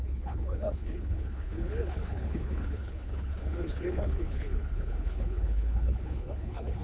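Steady low rumble of a vehicle driving along, with voices talking over it and a few higher calls near the end.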